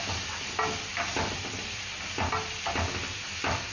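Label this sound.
stirring pan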